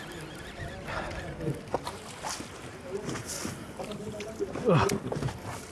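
Mostly quiet: faint wind and water noise, with one short, loud vocal exclamation that falls in pitch about four and a half seconds in.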